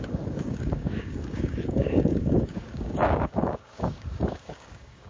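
Wind buffeting the phone's microphone during a bicycle ride, a heavy low rumble for the first few seconds. From about halfway on come a series of short knocks and rattles from the bike and the phone being jostled.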